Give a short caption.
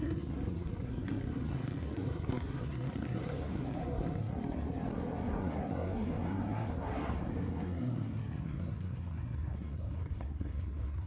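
Yamaha WR155 single-cylinder four-stroke trail-bike engine running at low speed on a dirt trail, heard close up from on the bike.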